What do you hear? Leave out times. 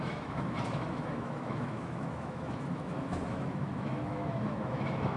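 Vintage open-top double-deck electric tram running along its track.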